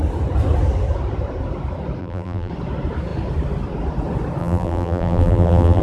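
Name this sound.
vehicle traffic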